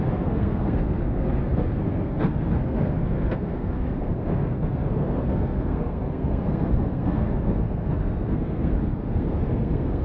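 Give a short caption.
Wind from downhill speed buffeting the microphone of a body-worn action camera on a skier: a loud, steady low rumble.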